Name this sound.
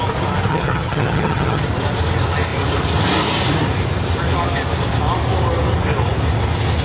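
car engine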